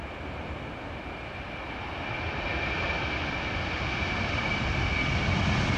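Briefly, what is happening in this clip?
Delta Airbus A330-300 twin-engine jet departing at takeoff thrust.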